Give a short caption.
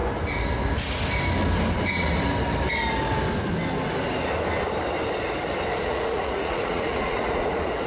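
Amtrak P42DC-led passenger train passing close at speed.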